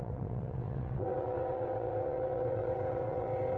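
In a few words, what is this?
train horn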